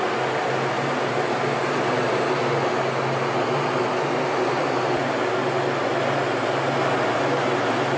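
Steady rushing air and jet noise inside the cockpit of a T-38 Talon jet trainer in flight, with a low steady hum underneath.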